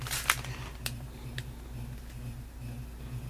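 A few faint crinkles and clicks of small plastic bags of diamond-painting drills being handled, over a low steady hum.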